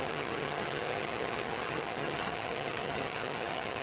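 Steady background room noise: an even hiss with a faint, steady hum running under it.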